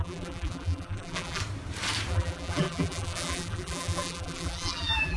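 A cat meows once near the end, a single falling call about a second long. A few soft knocks and crackles come earlier as firewood is shifted in the fire.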